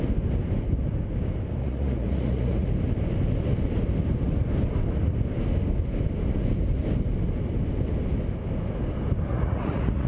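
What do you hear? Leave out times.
Wind buffeting the microphone of a GoPro camera on a road bike riding fast downhill: a loud, steady low rumble that hardly changes.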